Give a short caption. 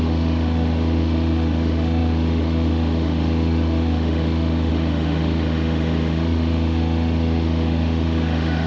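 Kubota BX23S subcompact tractor's three-cylinder diesel running steadily while the tractor works its backhoe and moves around, with a faint higher whine coming and going over the engine.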